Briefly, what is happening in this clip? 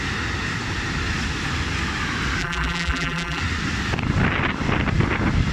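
Freight train of tank wagons, hauled by an electric locomotive, passing close by.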